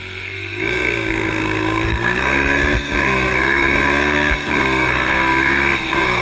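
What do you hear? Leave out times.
Yamaha TT-R125 dirt bike's single-cylinder four-stroke engine pulling away and accelerating hard, its pitch rising and wavering with two brief dips.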